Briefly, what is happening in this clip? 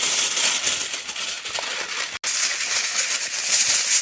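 Aluminium foil crinkling and crumpling as hands fold it over and press it down into a wrapped parcel: a continuous crackling rustle that swells and eases as the foil is worked.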